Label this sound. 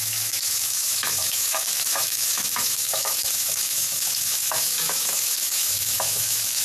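frying onions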